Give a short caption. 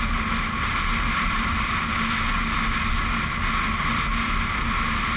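Steady wind rush and road noise from a camera mounted on the outside of a vehicle driving at speed, with low, unsteady wind buffeting on the microphone.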